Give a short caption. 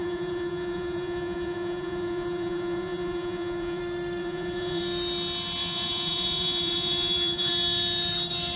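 CNC router spindle running with a steady high whine while it cuts MDF, with a hiss from the cut and the dust extraction.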